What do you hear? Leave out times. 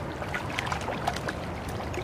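Creek water flowing steadily around a wading angler.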